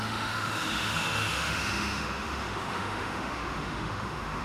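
Steady engine hum with a hiss of traffic noise, a little louder in the first half.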